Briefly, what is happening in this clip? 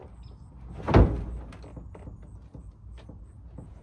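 Knocks and clatter of someone working in a pickup truck bed under a raised canopy.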